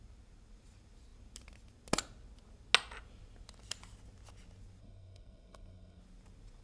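Plastic lipstick tube being uncapped and handled: two sharp clicks about a second apart near the middle, the second louder, then a few light ticks as the tube is worked in the fingers.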